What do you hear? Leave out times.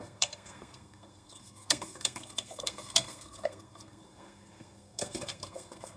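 Wire whisk stirring a heating milk pudding in a steel pot, its wires scraping and clicking against the pot at irregular moments. The mixture is being whisked continuously on the heat as it starts to thicken.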